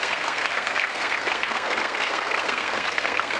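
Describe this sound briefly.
Audience applauding steadily.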